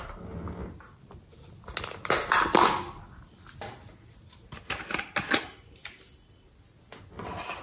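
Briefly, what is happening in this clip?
Hollow plastic toy capsule balls handled and pulled apart into halves.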